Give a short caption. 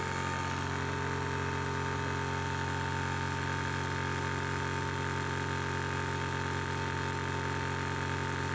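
Zhongyan electric PCP high-pressure air compressor running steadily mid-fill, with a constant hum and a steady higher tone over it, as it pumps the tank past about 20 MPa on its way to 4500 psi.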